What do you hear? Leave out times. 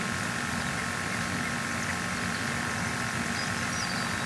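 Steady hum and hiss of an old home-video camcorder recording, a bed of fixed tones that never changes.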